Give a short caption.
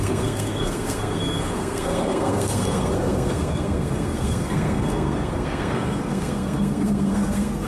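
Steady low rumbling noise inside the steel bridge girder, swelling a little a few times.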